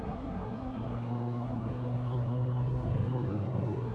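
Ford Ranger's 3.2-litre five-cylinder turbodiesel heard from inside the cab, pulling at full throttle in fourth gear: a steady drone over road noise that grows a little louder about a second in. The engine is near 3,000 rpm, where it turns sluggish and will not rev further.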